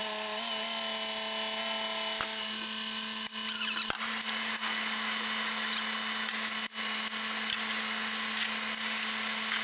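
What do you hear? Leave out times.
Crane truck's engine and hydraulic pump running steadily with a high whine while the knuckle-boom crane lifts and swings a heavy milling machine.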